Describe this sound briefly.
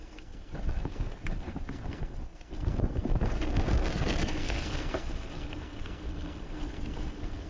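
Riding a mountain bike along a dirt trail: wind buffets the camera microphone and the tyres rumble over the ground, with frequent short rattles and knocks from the bike over bumps.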